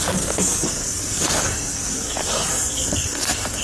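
Insects chirring in a steady high buzz, with a few footsteps or knocks in between, the loudest about one and a half seconds in.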